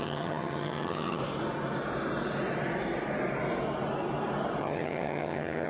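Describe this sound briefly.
Handheld gas torch burning with a steady rushing hiss of its flame.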